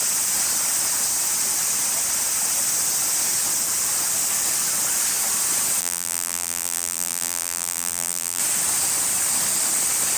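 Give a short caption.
A steady, high-pitched sizzling drone of a summer cicada chorus that never lets up, with a few faint short chirps now and then.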